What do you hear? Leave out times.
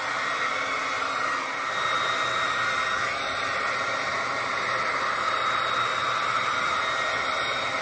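Handheld hair dryer running steadily while it blows wet hair dry: a loud even rush of air with a thin steady whine, swelling and dipping slightly as it is moved around.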